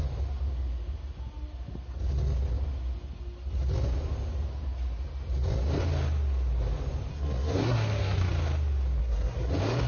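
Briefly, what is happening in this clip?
Mercedes-Benz G500's V8 through a Fi Exhaust valvetronic cat-back with the exhaust valves closed, revved while parked.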